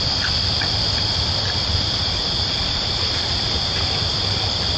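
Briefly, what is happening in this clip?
Steady late-summer insect chorus: a continuous high-pitched trilling that never lets up, with a few faint, scattered ticks and snaps.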